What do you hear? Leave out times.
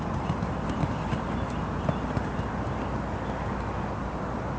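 Horse cantering on sand arena footing, its hoofbeats soft and muffled over a steady background rush of outdoor noise.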